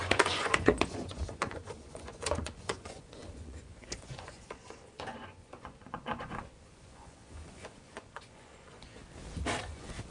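Hands handling a sewing machine and its power cord while plugging it in: scattered light clicks, taps and plastic rustles, with a louder knock near the end.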